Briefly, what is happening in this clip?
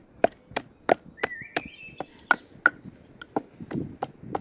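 Wooden pestle pounding walnuts in a wooden mortar.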